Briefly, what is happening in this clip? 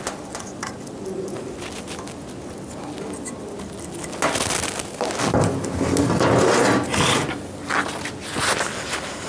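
Thin steel anti-rattle clips being pressed and snapped onto a cast-iron brake caliper bracket from a Chevy Silverado 1500, with scattered metallic clicks and clinks.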